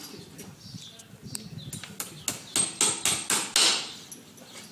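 Farrier's hammer driving horseshoe nails into a horse's hoof: a run of about nine quick metallic taps, roughly four a second, starting about one and a half seconds in, the last one the loudest.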